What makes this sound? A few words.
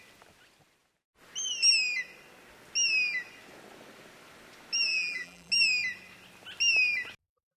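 eagle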